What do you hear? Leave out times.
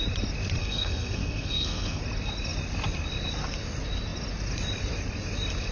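A steady chorus of calling insects, high and continuous.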